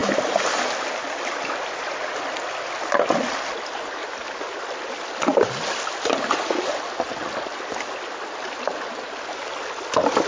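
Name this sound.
stream splashing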